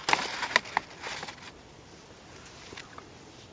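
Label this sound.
handling noise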